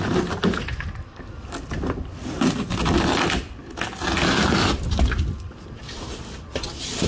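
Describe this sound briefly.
Thin 1/8-inch luan plywood roof decking being torn up by hand from the styrofoam core of a motorhome roof. It comes up as a series of irregular cracking, splintering rips.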